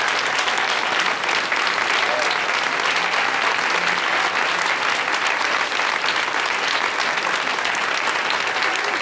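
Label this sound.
applause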